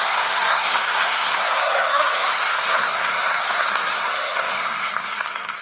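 A large audience applauding steadily with dense clapping; the sound cuts off abruptly near the end.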